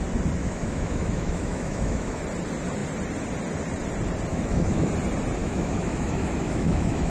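Fast mountain river rushing over rocks, a steady white-water noise, with some wind buffeting the microphone.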